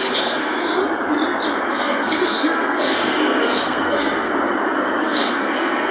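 Small birds chirping in short, quick notes, several a second, over steady background noise.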